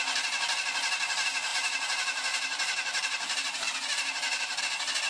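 The 1968 Ford F-250's engine going steadily with a fast, even pulse, in the attempts to get it to run; it does not want to settle into an idle.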